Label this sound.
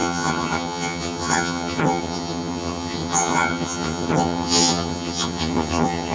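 fork and bowl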